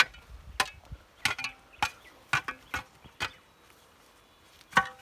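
Metal shovel striking and scraping the hot stones in an umu earth-oven pit: a series of sharp, ringing clinks about half a second apart, a pause, then one loud clink near the end.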